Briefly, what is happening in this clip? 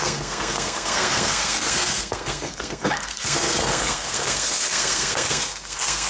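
Brown kraft-paper parcel being torn open and handled, with its white-wrapped contents pulled out.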